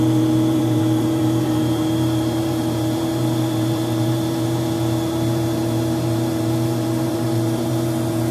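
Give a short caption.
Beckman J2-21 refrigerated centrifuge spinning its JA-20 rotor at close to 20,000 rpm: a steady hum with a clear, even whine.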